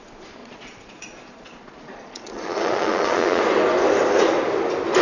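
A few light clicks of tools, then a loud, rough machine noise for about three seconds that ends in a sharper burst near the end.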